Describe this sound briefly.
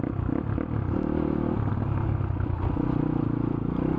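Single-cylinder motorcycle engine running under way on a rough off-road track, with rattling from the bike.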